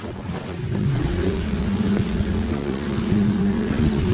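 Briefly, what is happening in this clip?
Jet ski engine running at speed, with wind buffeting the microphone and water spray hissing.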